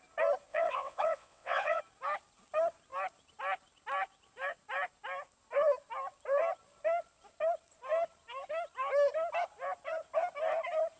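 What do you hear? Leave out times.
Rabbit hounds baying on a rabbit's trail.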